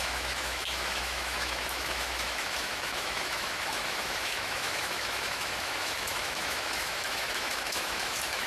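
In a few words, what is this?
rain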